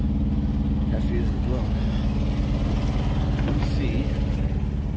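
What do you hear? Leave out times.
Truck engine idling steadily, with scattered knocks and rustles from the phone being handled.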